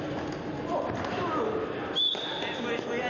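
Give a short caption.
Indoor futsal match in a sports hall: many voices shouting over one another, with thuds of the ball being kicked and bouncing.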